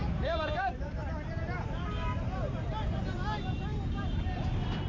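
Several people talking at once in the open, over a steady low rumble of engine or traffic noise. One voice rises louder for a moment about half a second in.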